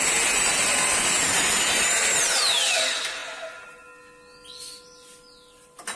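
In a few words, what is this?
miter saw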